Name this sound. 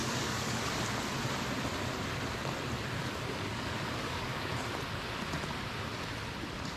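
river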